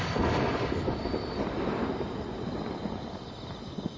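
The boom of an aerial firework shell burst dying away: a second thud about half a second in, then a long rolling rumble that fades out.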